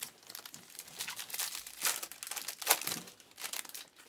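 Foil wrapper of a Prizm basketball card pack being torn open and crinkled: a quick, uneven run of crinkling and tearing noises that dies away near the end.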